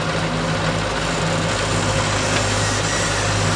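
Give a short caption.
Diesel engine of a JCB backhoe loader running under load as it digs and loads soil.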